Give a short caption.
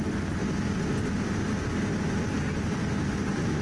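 Steady cabin noise inside a Boeing 787-9 in flight: a loud, even rumble and hiss of airflow and its Rolls-Royce Trent 1000 engines, heard from a window seat.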